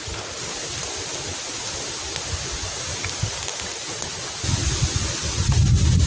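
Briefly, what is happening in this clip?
Small campfire of dry bamboo leaves and twigs crackling and popping.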